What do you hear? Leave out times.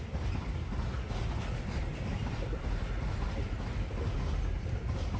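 A train passing close by on electrified track, its wheels rumbling and clattering over the rails.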